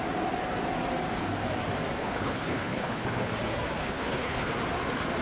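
A steady rushing noise, like running water or air, with a faint distant voice.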